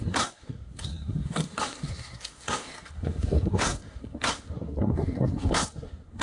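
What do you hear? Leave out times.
Competition pistol gunfire: dozens of sharp shots, mostly in quick pairs, fired in strings separated by short pauses, with a low rumble between the strings.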